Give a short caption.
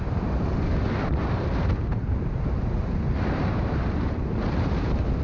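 Wind buffeting the microphone: a loud, steady noise, heaviest in the low end.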